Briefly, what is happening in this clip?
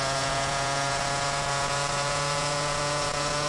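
Moped engine running steadily under way.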